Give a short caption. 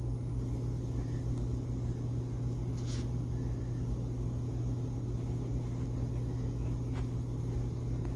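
Steady low hum, with a few faint clicks.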